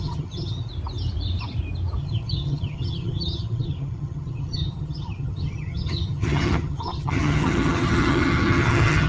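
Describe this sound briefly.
Backyard chickens clucking, over many short, high bird chirps throughout.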